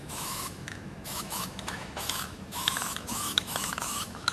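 Aerosol primer can spraying in short repeated bursts: a hiss that stops and starts every half second or so. A few light clicks sound in the second half.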